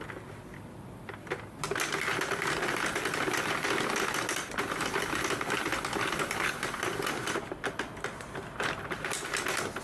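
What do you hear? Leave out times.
A Sentro 48-needle plastic knitting machine being cranked in panel mode: a fast, dense plastic clicking and clattering as the needles cycle.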